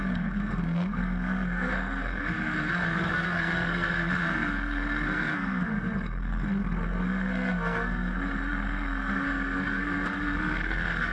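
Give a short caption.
Motorcycle engine of a caged dirt-track racing kart running hard, its pitch climbing and dipping again and again as the driver works the throttle and gears, heard from onboard over a steady hiss.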